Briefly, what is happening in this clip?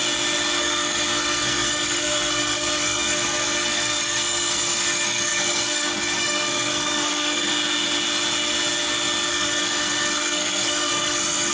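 CNC router spindle running steadily while milling a cam-clamp profile into 1/2" MDF: a constant high whine over a steady rushing noise.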